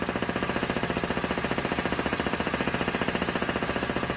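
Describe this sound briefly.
An engine running steadily at one speed, with a fast, even pulse.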